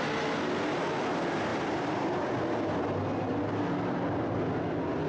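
Pickup race trucks' engines running hard at speed, with several engine notes overlapping and wavering in pitch.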